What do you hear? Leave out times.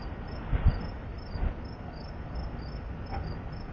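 Crickets chirping in a fast, even rhythm of high pulses.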